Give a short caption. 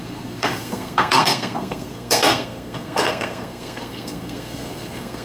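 Spoon clinking and knocking against a plastic mixing bowl while cake batter is stirred.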